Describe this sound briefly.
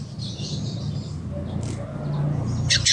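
Male village indigobird (Vidua chalybeata) singing.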